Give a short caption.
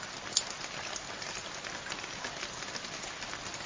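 Steady rain falling into a shallow puddle on grass: an even hiss of many small drop ticks on the water, with an occasional louder single drop.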